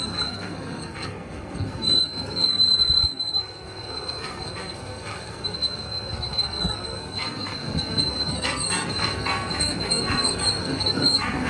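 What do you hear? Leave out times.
Metal being machined on a lathe: a high-pitched metal-on-metal squeal that comes and goes, over the machine running and scattered clanks.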